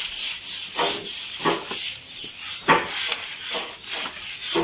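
Rhythmic scraping of a wooden paddle stirring a large pan of refrying black beans, at about three strokes a second.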